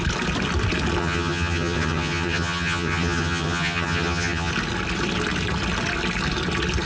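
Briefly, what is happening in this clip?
A thin stream of water pouring from a pipe spout into a cement fish pond, splashing steadily on the water surface.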